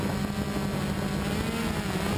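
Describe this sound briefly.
Electric motors and propellers of a Gaui multirotor drone humming in flight, the pitch wavering with throttle.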